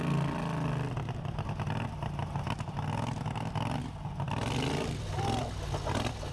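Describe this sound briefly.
Racing lawn mower's modified Predator 670cc V-twin engine under hard throttle.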